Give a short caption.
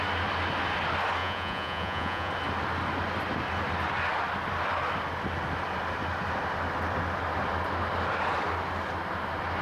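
Road and wind noise inside a car moving at highway speed: a steady rush over a low hum. About six brief whooshes swell and fade along the way.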